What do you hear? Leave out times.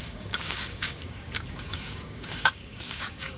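Small handling sounds of food preparation: a few soft clicks and scrapes over a low background rumble.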